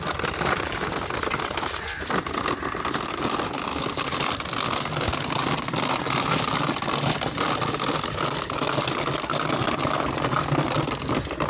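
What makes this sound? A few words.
toy car wheels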